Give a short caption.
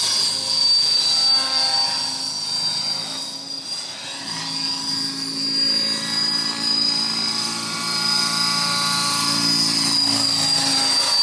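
Logo 800 electric radio-controlled helicopter flying 3D aerobatics: a steady high whine over rotor noise whose pitch keeps shifting.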